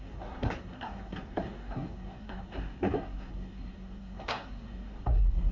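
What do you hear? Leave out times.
Knocks and clunks of a cabled electric guitar being taken off and set down against a chair, over a steady low hum.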